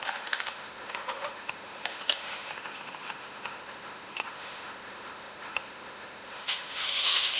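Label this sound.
plastic toy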